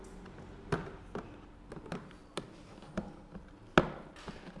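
Plastic pet carrier being closed by hand: scattered clicks and knocks as its wire door and plastic shell are pressed and snapped into place, the loudest knock about four seconds in.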